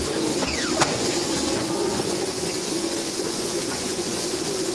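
Steady machine drone of a Polar hydraulic guillotine paper cutter running. About a second in there is a short falling sweep and then a single sharp knock.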